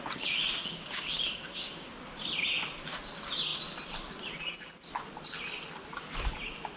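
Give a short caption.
Songbirds chirping and singing in woodland, many short calls overlapping throughout, with a few faint knocks.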